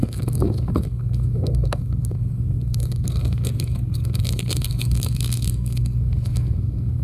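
Hands handling doll clothes and small packaging on a wooden table: a few light taps early on, then a stretch of plastic crinkling partway through, over a steady low hum.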